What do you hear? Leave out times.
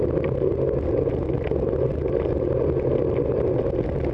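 Steady wind rushing over a bike-mounted camera's microphone, with road rumble from a racing bicycle rolling fast on asphalt.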